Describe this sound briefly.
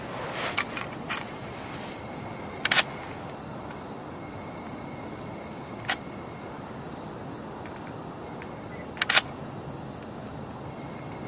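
Camera shutters clicking at irregular intervals, single clicks and two quick doubles, over a steady faint hiss with a thin high whine.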